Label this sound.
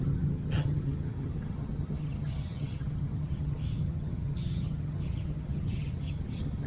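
motor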